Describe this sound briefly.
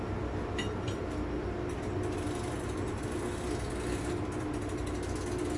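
Ratchet of a marine emergency generator's mechanical spring starter clicking rapidly as the cranking handle is turned to wind the spring, in long stretches broken by a couple of brief pauses, over a steady machinery hum.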